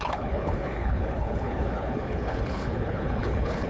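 Steady ballpark crowd ambience: an even murmur of a large outdoor crowd, with a short sharp sound about a quarter second in.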